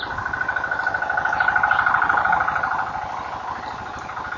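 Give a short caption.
Insects buzzing in a steady, rapidly pulsing drone that swells and fades, with a few faint clicks.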